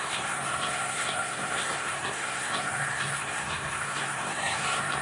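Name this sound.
milking machine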